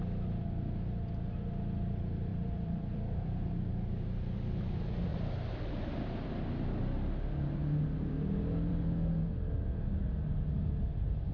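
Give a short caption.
Polaris Ranger 1000 side-by-side's twin-cylinder engine running steadily.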